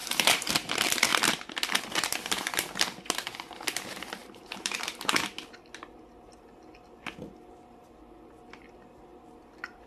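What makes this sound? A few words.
plastic bag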